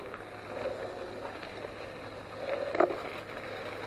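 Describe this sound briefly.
Mountain bike rolling over a dirt and gravel track: a steady crunch and rattle of tyres and frame.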